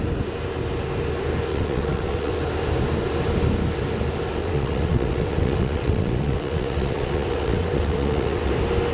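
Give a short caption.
Hydraulic system of a trailer-mounted Ferris wheel running during setup, a steady whine over a low rumble, while a work platform on the wheel is moved.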